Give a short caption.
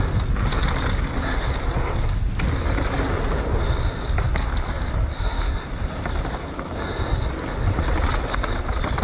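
Mountain bike riding on a dirt trail, heard through an on-board action camera: wind buffeting the microphone, tyres rolling over dirt and the bike rattling.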